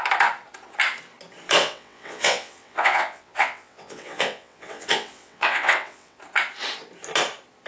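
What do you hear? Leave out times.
Brass .50 Action Express cartridge cases clinking against a bench-mounted powder measure and the loading trays as powder charges are thrown into them one after another.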